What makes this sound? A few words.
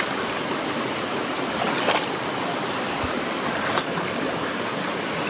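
stream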